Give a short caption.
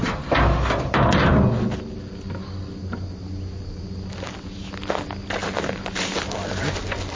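An aluminium ladder being handled.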